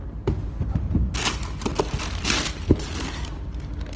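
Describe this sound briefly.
Tissue paper crinkling and rustling as a sneaker is handled and turned over its box, in two bursts.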